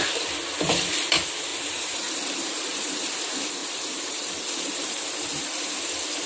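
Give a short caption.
Chopped onions and tomatoes sizzling in oil in a metal kadai, with a spoon stirring and scraping against the pan. The sizzle is steady. The spoon's clicking strokes come in spells.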